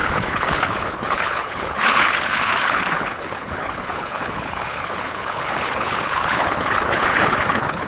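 Skis hissing and scraping over firm groomed snow, swelling and easing several times, with wind rumbling on the microphone.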